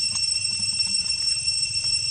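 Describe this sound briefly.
Steady high-pitched drone of cicadas, holding one pitch with an overtone above it, over a low rumble, with a few faint clicks.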